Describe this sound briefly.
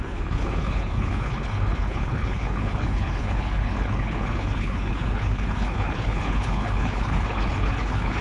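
New Holland combine harvester's diesel engine running steadily, a low rumble with a faint whine, as the combine moves up and takes on its header.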